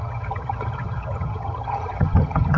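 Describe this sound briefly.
Water noise heard through an underwater camera rig pushed along by swimmers: a low rumble of water rushing past the housing.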